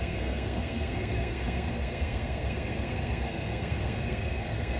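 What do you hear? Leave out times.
Steady drone of a jet aircraft in flight, a dense rushing noise with a low rumble.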